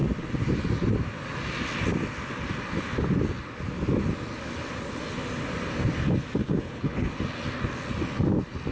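ATR 72 twin-turboprop airliner's engines running steadily as it taxis, a continuous propeller and engine hiss. Gusts of wind buffet the microphone throughout.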